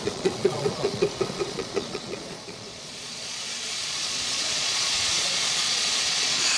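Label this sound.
steam locomotive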